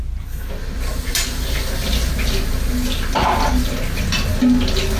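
Water running steadily as from a tap, with a few short clinks of dishes.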